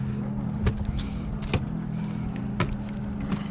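Boat motor running with a steady low hum, and a few sharp clicks and knocks about once a second while a hooked fish is netted beside the hull.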